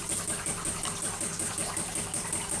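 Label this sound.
Stirling engine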